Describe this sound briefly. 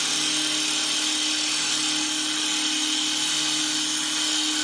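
WS-L1516 double-spindle CNC wood lathe turning two wooden balusters at once, its rotary cutter heads cutting into the spinning wood. It makes a steady, even machine drone, a constant hum over a hiss of cutting.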